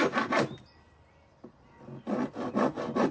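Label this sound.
hand saw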